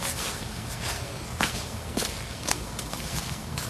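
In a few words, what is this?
footsteps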